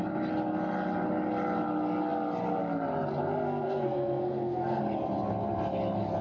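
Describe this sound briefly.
Grand Prix racing hydroplanes' engines running hard at high revs. Their pitch holds.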